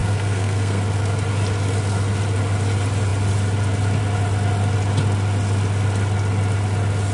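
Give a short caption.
Electric oven running with its door open: a steady low motor hum, the oven's fan, with a rushing air noise above it.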